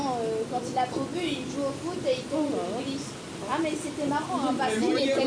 Chaumont-Gistoux, Belgique - In the garden
With the very good weather, people are eating in the garden. Recording of the garden ambiance from the road.
Chaumont-Gistoux, Belgium